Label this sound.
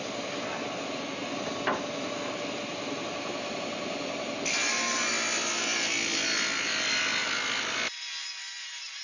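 table saw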